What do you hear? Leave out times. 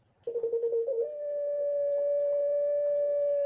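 Puter pelung (Barbary dove, Streptopelia risoria) cooing.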